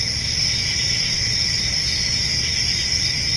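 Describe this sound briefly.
Crickets chirring steadily at night, a continuous high-pitched trill that does not change.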